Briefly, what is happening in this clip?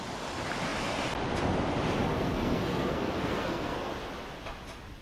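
Small waves breaking and washing up a sandy beach.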